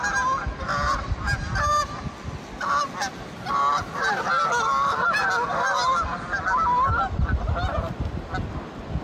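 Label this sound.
goose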